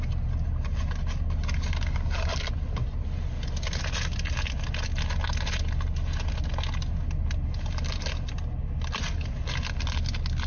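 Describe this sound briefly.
Small cardboard blind box being torn open and its plastic wrapping crinkled by hand as a toy in a plastic dome is unwrapped.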